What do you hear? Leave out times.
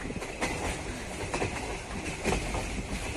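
Train running along the track, its wheels clattering over the rails.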